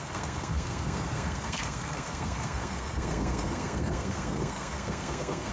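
Steady outdoor noise: a hiss over uneven low rumbling, with one sharp tick about one and a half seconds in.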